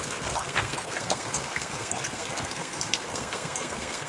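Steady rain falling on a garden yard: a soft, even hiss with scattered drops tapping close by.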